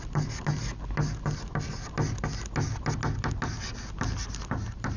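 Chalk writing on a blackboard: a quick, irregular string of short taps and scratches as a word is chalked out letter by letter.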